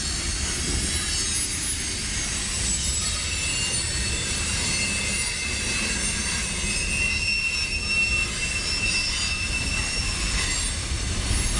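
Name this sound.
freight train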